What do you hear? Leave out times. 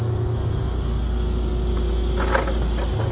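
Excavator engine running steadily while digging with an 18-inch bucket, its low drone shifting in level as the machine works.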